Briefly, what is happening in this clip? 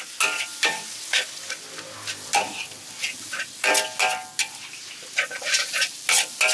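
Metal serving utensils clinking and clattering on plates and dishes as food is plated, a rapid run of sharp clicks with a few ringing metal strikes.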